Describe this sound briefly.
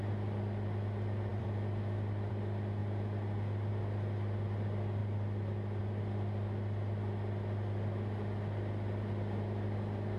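Jabiru light aircraft's engine and propeller droning steadily, heard inside the cabin.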